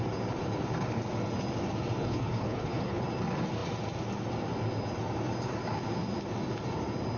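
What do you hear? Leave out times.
Automated pizza shrink-wrapping machine and its infeed conveyor running: a loud, steady mechanical noise with a low hum and occasional faint clicks.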